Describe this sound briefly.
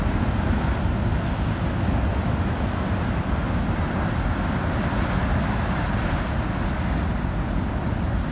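Ocean surf breaking and washing over rocks: a steady rush of water, with wind buffeting the microphone.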